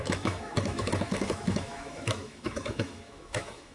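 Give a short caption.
Computer keyboard typing.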